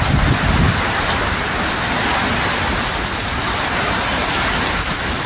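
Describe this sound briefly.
Heavy rain and strong wind of a cyclonic storm make a steady rushing noise.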